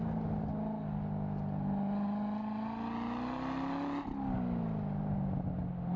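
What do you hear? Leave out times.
Corvette V8 engine heard from inside the open-top cabin, driven hard through a coned autocross course: the revs climb and fall again and again as the car accelerates, lifts and shifts between corners, with several sudden drops in pitch.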